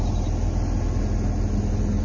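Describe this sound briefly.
National wheat thresher running steadily while wheat sheaves are fed into it.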